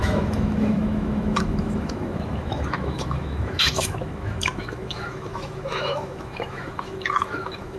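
A person chewing and biting fried egret meat off the bone, with a few scattered sharp clicks, the loudest about four seconds in.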